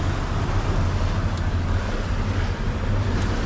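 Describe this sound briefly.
Wind rushing over the microphone on an open boat at sea, with wave noise and a steady low rumble.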